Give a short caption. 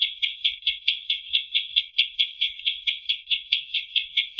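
Kapas tembak (olive-winged bulbul) singing continuously in its rapid 'tembak' style. Long, fast trills of repeated notes.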